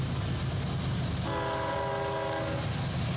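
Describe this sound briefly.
Diesel freight locomotive sounding its multi-note air horn for a grade crossing as it approaches.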